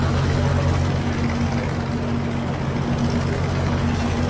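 Steady low hum of a helicopter's engine and rotor.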